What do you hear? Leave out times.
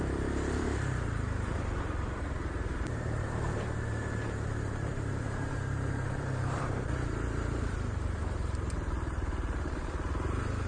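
A vehicle engine running at a steady speed under a low rumble, loud and close.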